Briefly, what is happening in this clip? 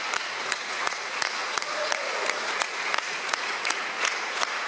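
Audience applauding steadily, with many sharp individual claps standing out.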